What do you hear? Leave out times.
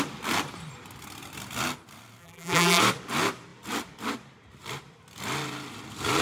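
Monster truck engines revving hard in repeated bursts, the pitch climbing and falling with each blip of the throttle.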